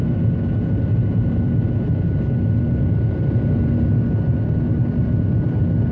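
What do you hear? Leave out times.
Boeing 737 cabin noise heard from a window seat over the wing during the climb after takeoff: the steady drone of the turbofan engine and airflow, with a faint steady whine above it.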